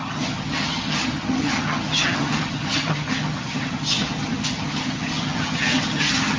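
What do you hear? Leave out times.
Forearms and hands slapping and brushing against each other in quick, irregular contacts during close-range Wing Chun sparring, with shuffling feet, over a steady low hum.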